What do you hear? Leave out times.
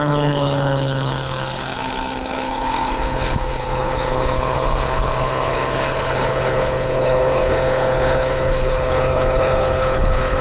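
The DLE 40 two-stroke petrol engine of a large RC scale Zlín Z-50 LX aerobatic model running in flight, a buzzing propeller note.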